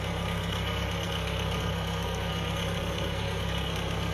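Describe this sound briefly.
Compact tractor engine running steadily while driving a post hole auger that is being lowered into the ground to dig a fence-post hole.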